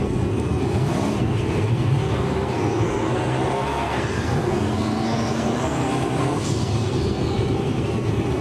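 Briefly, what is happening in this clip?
Race car engines running in the staging lanes at a drag strip, a steady low drone.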